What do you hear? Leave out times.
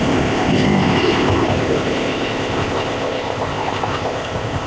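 Kintetsu 1031 series four-car electric train pulling away.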